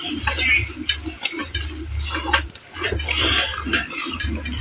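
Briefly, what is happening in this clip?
Jets of milk squirting into a steel pail as a water buffalo is milked by hand, in quick, uneven strokes.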